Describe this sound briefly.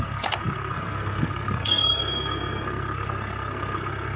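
Mahindra 475 DI tractor's 42 HP four-cylinder diesel engine running steadily under load as it pulls a seed drill through the field.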